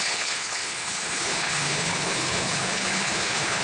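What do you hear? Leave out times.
Egg mixture sizzling on a large flat griddle while a metal spatula scrapes and chops across it, with sharp clacks of metal on metal every so often.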